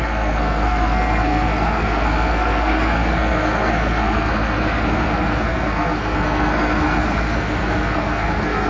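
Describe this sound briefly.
Case IH MX240 tractor's 227 hp CDC diesel engine idling steadily.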